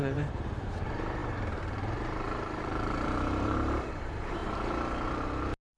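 Motorcycle being ridden through city traffic: steady wind rumble on the helmet-mounted microphone over the engine, whose faint tone wavers up and down in the middle. The sound cuts out abruptly just before the end.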